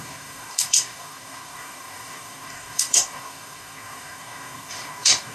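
Small switch clicking: three sharp clicks about two seconds apart, the first two each a quick double click.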